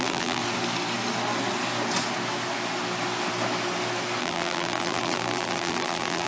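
Steady rush of water running into a live-fish tank from a hose, with a faint hum underneath and one sharp click about two seconds in.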